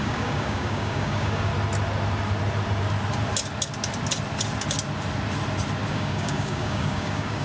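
A steady low mechanical hum, with a quick run of sharp clicks and clatters about halfway through.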